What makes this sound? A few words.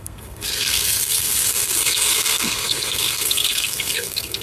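deep frying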